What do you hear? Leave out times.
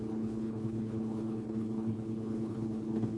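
Steady electrical hum made of several constant low tones, with a few faint ticks scattered through it.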